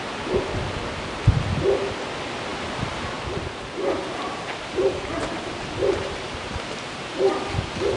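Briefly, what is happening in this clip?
Strong wind buffeting the microphone in gusts, with rustling leaves.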